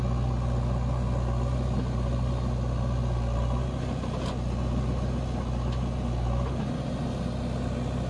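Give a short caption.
JCB 3DX backhoe loader's diesel engine running steadily while it works its backhoe, digging mud and dumping it into a tractor trolley.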